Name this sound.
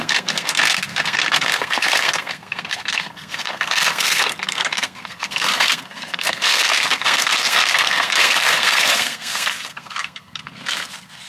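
paper bag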